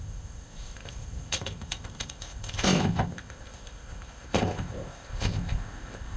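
Inside the cockpit of a Piper Pawnee tow plane moving on grass: a steady low engine rumble with a string of knocks and rattles, the loudest a short clatter about two and a half seconds in.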